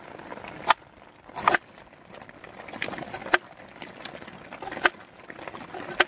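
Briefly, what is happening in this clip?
Kitchen knife chopping onion and tomato on a wooden cutting board.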